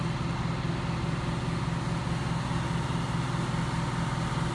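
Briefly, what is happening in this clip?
Fire engines' diesel engines running steadily.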